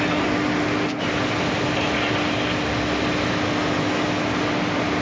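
Steady drone of an electric locomotive's onboard machinery heard inside the driver's cab, with a constant low hum running through it.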